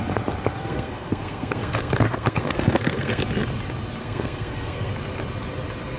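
Irregular knocks and crunches from the person filming moving about on a snow-covered deck, bunched together about one and a half to two and a half seconds in.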